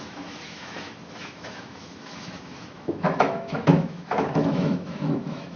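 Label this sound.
voice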